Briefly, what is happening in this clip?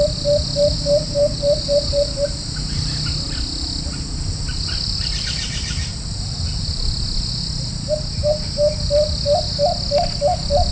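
White-eared brown dove calling.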